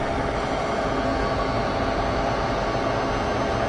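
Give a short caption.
Heat gun running steadily: a blowing rush with a steady fan whine over it, as it heats solder paste to reflow on a small circuit board.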